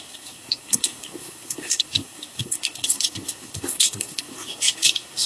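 Thin Mylar streamer crinkling faintly under the fingers as it is folded over the rubber shock cord and pressed down: scattered light crackles and clicks.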